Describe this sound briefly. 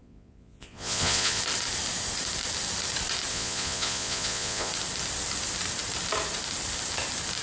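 Hard plastic toy kitchen pieces clicking and knocking in short scattered taps as they are picked up and set down.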